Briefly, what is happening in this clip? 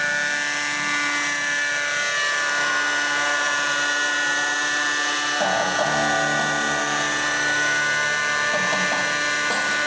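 Radio-controlled model helicopter's engine and rotor running, a steady high-pitched whine whose pitch creeps up slowly.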